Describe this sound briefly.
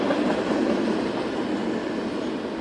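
Train rolling along rails.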